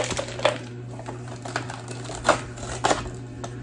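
Plastic and paper toy packaging being handled: irregular crinkling rustles and sharp clicks.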